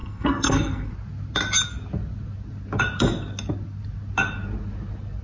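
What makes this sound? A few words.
fork on glass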